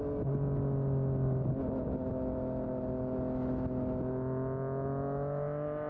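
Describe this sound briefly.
Yamaha MT-09's inline three-cylinder engine breathing through a Yoshimura R55 slip-on exhaust, running on the road at a fairly steady pace.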